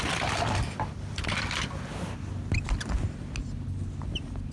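Rustling scuffs of plastic toys being pushed and handled on a fabric bedspread. These are followed by several light clicks and taps as the toys knock together.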